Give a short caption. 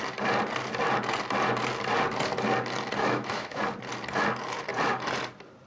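Hand-pulled cord food chopper worked in quick repeated pulls.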